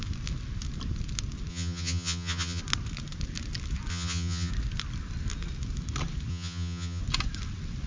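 Small wood campfire crackling, with irregular sharp pops and snaps over a steady low rumble.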